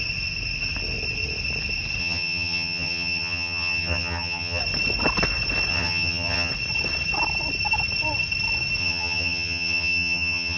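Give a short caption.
A steady, high insect drone from the surrounding trees.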